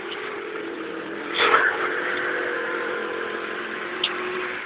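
Kymco scooter's small engine running, faint and distant, while it rides circles through snow. Its pitch drifts a little and fades away about four and a half seconds in. A brief louder sound comes about one and a half seconds in.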